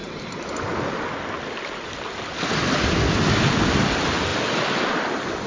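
Baltic Sea surf washing onto the beach: a steady wash of waves, with one wave breaking a little under two and a half seconds in, its hiss lasting about three seconds before easing off.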